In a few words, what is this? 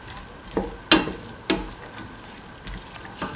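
stirring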